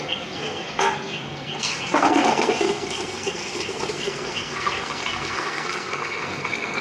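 Boiled raw papaya cubes and hot water poured from a pan into a steel colander: a metal tap about a second in, then a splash about two seconds in that settles into draining. A bird chirps repeatedly in the background, about two calls a second.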